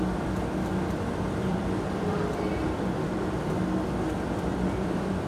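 Steady background noise: a low hum with faint voices of a crowd mixed in.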